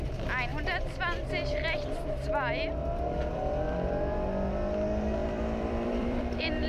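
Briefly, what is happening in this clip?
Suzuki Swift Sport rally car engine heard from inside the caged cabin, driven hard on a stage. The revs climb and drop repeatedly through gear changes and lifts.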